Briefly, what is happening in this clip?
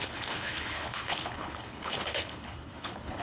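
Wooden toy trains being handled and pushed along wooden track: irregular small clicks and clacks of wooden cars knocking together and wheels rolling over the track, with a few sharper knocks.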